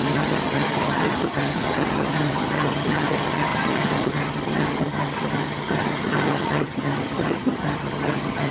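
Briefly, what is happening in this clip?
Steam locomotive exhaust beats, heard from a carriage of the train it is hauling.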